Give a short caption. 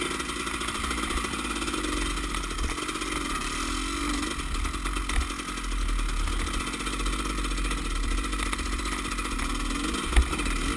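Off-road motorcycle engines running at low to middling revs, rising and falling as the bikes pick their way up a rough trail.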